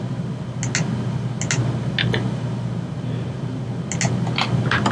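Several sharp, irregularly spaced clicks from a computer mouse and keyboard, quiet over a faint steady low hum.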